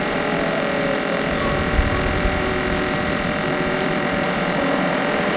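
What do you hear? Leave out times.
Steady hum made of several constant tones held at an even level, over a faint hiss.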